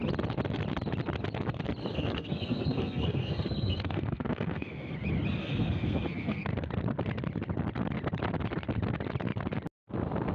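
Wind buffeting the microphone over engine and road noise from a motorcycle moving at speed along a highway. The sound cuts out for a moment near the end.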